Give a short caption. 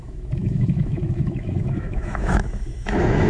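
Scuba diver's breathing heard underwater.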